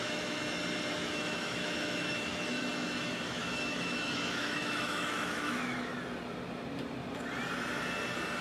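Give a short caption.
Handheld vacuum cleaner running over a leather armchair, its motor whine switched off and on.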